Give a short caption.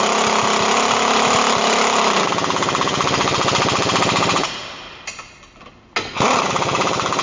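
Pneumatic impact wrench hammering the tow bar's mounting bolts into the van's chassis, in three long bursts; the first two wind down as the trigger is let go, and the third runs on steadily.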